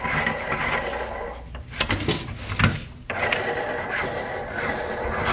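Steel retention nut being turned by hand on the threaded hub of a torque limiter assembly, a continuous metal-on-metal rubbing with a few clicks near the middle as the thread is worked until it clips in.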